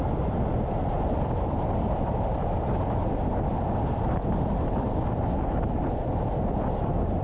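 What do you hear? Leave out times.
Wind and road noise on a hood-mounted GoPro as the car drives along, a loud, steady deep rumble with nothing else standing out.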